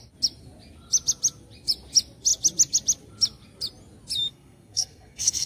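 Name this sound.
sunbird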